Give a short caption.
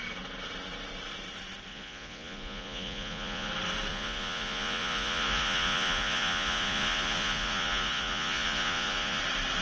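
KTM 85 SX two-stroke single-cylinder engine pulling under load as the bike is ridden, its pitch climbing slowly and its level rising as it picks up speed. Wind noise rushes over the helmet camera.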